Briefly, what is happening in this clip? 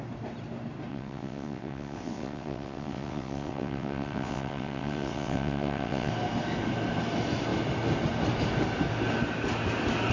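SEPTA Silverliner V electric multiple-unit commuter train pulling into the station and running along the platform as it slows, growing steadily louder as it nears.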